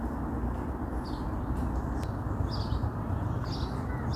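A small songbird chirping: a few short, high chirps, coming closer together near the end, over a steady low outdoor rumble.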